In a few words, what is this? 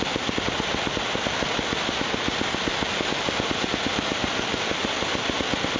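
fireworks cake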